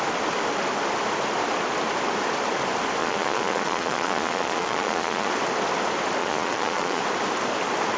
The sound of water streams, Very hot weather
Zoom H2n MS+ XY
Taitung County, Taiwan, 7 September 2014